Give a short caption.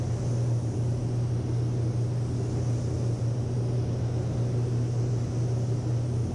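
Paint booth ventilation fans running with a steady, loud low drone, with a faint hiss of air from a spray gun as automotive paint is sprayed.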